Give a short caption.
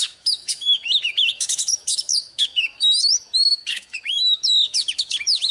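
Oriental magpie-robin singing a long, fast run of varied whistled phrases, chirps and trills, one after another with hardly a pause.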